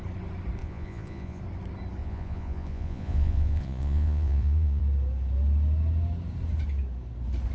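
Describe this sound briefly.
Scania OmniCity bus driving, heard from inside the saloon: steady engine and road rumble with a faint whine from the ZF automatic gearbox and a few light rattles.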